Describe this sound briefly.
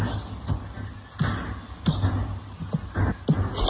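Male Eurasian blackbird foraging on a pebble bed close to the microphone.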